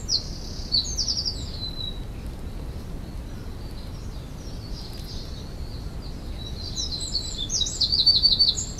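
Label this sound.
bird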